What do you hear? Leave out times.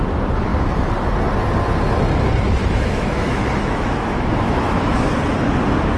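Road traffic on a city street: cars passing with a steady tyre and engine rumble.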